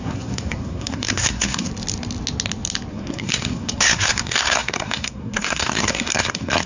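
Plastic wrapper of a 2018 Bowman baseball card pack being torn open and crinkled by hand. A run of sharp crackles starts about one and a half seconds in and is loudest in the second half.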